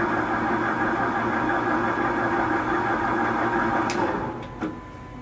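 Trak 1840CSS CNC lathe spindle running steadily in reverse at 440 RPM, a whirring machine sound with several steady tones. A little over four seconds in there is a click, the spindle winds down quickly and stops with a knock, leaving a faint steady hum.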